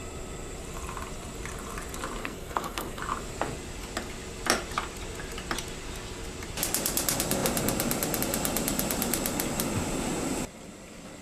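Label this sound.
spoon stirring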